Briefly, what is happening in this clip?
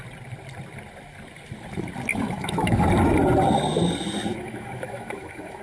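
Scuba divers breathing underwater through demand regulators.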